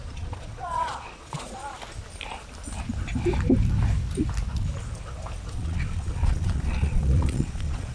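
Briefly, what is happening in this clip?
Footfalls of people and a pack of dogs walking on a paved road, with a low rumble of movement and a few brief high-pitched calls now and then.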